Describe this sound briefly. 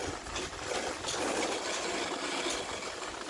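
Dog sled moving over snow.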